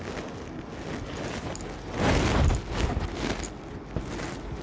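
Chanderi sari fabric rustling as it is unfolded and draped, with a louder swell of rustling a little past two seconds in.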